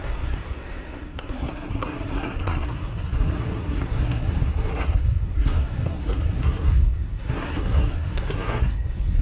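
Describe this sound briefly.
Mountain bike riding fast down a dirt trail: wind buffeting the camera microphone over the rumble of tyres on dirt, with occasional clatters from the bike.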